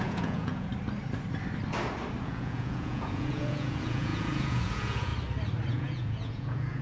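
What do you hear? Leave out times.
Street ambience dominated by the steady low rumble of motor-vehicle engines.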